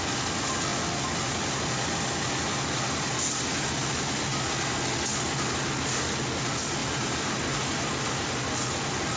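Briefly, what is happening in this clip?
CC 203 diesel-electric locomotive's diesel engine running, a loud steady low drone.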